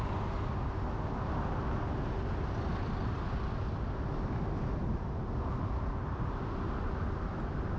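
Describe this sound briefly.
Car driving through city traffic.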